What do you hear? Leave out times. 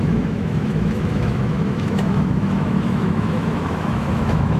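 Engine and exhaust of a lowered Toyota Celica XX running at low revs as it creeps slowly forward, a steady low drone.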